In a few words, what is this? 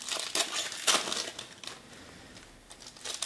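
foil wrapper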